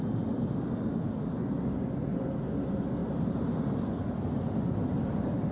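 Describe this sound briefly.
A car driving, with steady engine and road noise heard from inside the cabin.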